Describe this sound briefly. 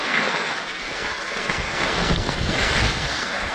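Skis scraping and hissing over packed, tracked-out snow on a steep descent.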